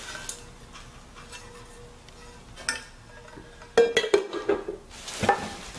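Metal cookware being handled: a quiet stretch with a light click, then about four seconds in a sharp clank of a metal saucepan with a short ring, followed by a rustle.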